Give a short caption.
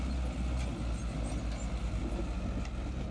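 Mahindra Arjun tractor's diesel engine working hard under load while towing another tractor on a chain.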